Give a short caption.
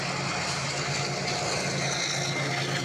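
Indian Railways WDG4G diesel locomotive hauling a container freight train approaches at speed, its engine drone growing steadily louder as it draws near and passes.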